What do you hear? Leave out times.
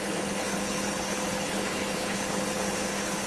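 CNC milling machine spindle running as its cutter mills a small pattern block clamped on the rotary table: a steady hum and whine over an even hiss.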